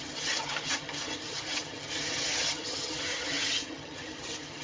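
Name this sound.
rubbing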